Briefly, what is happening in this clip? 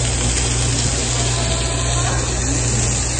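Pork belly and sliced vegetables sizzling steadily on a stainless tabletop barbecue grill.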